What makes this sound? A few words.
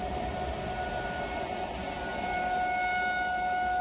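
warning siren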